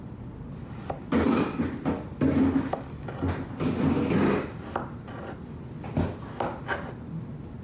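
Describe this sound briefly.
Kitchen knife slicing through kinetic sand on a wooden tabletop: several gritty cutting strokes.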